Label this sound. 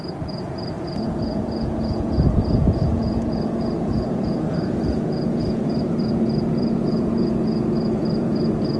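cricket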